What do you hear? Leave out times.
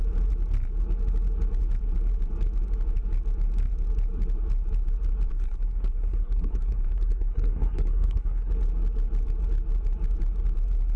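Steady low rumble of wind buffeting a camera microphone on a road bike's handlebars at speed, mixed with tyre and road noise.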